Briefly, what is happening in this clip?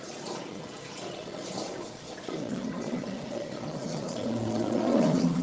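Tap water running into a sink, with irregular splashing as a clay face pack is rinsed off by hand.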